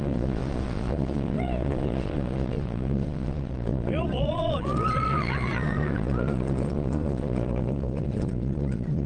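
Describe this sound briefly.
Roller coaster train running along steel track, a steady loud rumble of its wheels mixed with wind rushing over the microphone.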